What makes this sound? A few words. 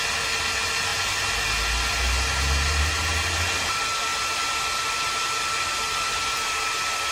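heat gun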